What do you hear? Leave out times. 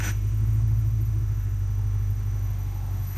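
Jeep Grand Cherokee's 4.7-litre V8 burbling at idle through its tailpipe.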